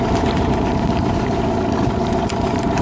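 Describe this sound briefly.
A boat motor running steadily and quietly, a low hum carrying a couple of steady tones, with a few faint clicks as a northern pike is handled at the boat's side.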